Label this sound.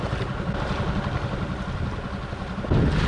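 wind and water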